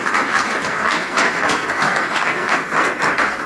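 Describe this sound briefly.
Audience applauding.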